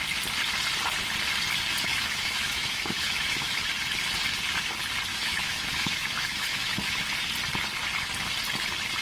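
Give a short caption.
Salmon fillets frying in hot oil: a steady, dense sizzle full of small crackles and pops.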